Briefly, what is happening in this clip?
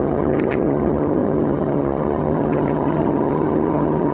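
Car driving along a town road, heard from inside the cabin.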